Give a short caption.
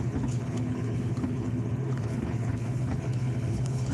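Cabin sound of an ATR 72 turboprop taxiing on the runway after landing: a steady low drone of the engines and propellers at low power, with a constant hum and steady higher tones that neither rise nor fall.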